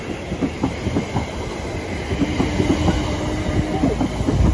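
London Overground Class 710 electric multiple unit running past along the platform: a low rumble with many clicks of the wheels over the rail joints. A steady tone sounds for about a second and a half in the middle.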